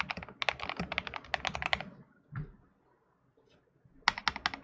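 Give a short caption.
Fast continuous typing on a Tester 68 mechanical keyboard with lubed Akko Rose Red linear switches and tape and foam mods: a dense run of rapid keystrokes.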